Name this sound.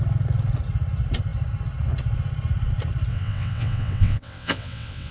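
engine, hoe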